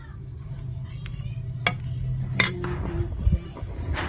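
A spoon clinking and scraping against cookware while cooked macaroni is mixed, with two sharp clinks in the middle and a steady low hum underneath.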